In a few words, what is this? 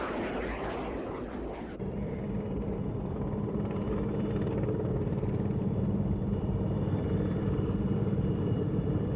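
aircraft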